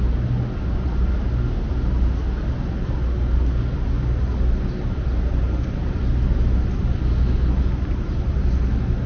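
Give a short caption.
Downtown street ambience.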